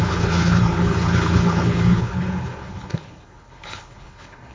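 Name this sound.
car engine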